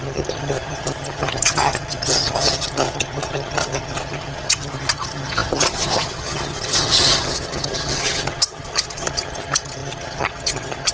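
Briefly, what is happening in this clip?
Close-miked eating sounds: wet chewing and slurping of soft noodles in a thick sauce, with chopsticks scraping against a metal bowl, in irregular bursts over a steady low hum.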